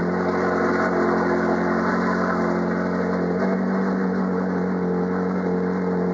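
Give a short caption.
Ferrari 458 Challenge's 4.5-litre V8 idling steadily in neutral with the car standing still, heard from inside the cockpit.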